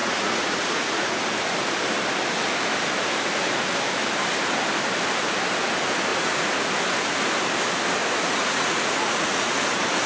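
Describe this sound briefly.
Steady rushing of creek water, an even hiss that cuts in suddenly and holds unchanged.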